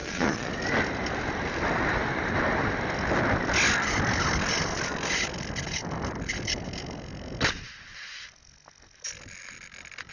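Air rushing and buffeting over a keychain camera mounted on a discus-launch RC glider in low flight, with rattling and knocks from the airframe. About three-quarters of the way in there is a sharp knock, and the rush drops to a much quieter stretch of small clicks and handling noises as the model comes to rest.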